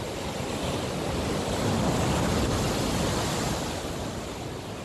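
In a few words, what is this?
ocean surf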